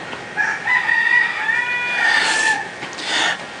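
A rooster crowing once, a single long call of about two seconds. Two short breathy noises follow near the end.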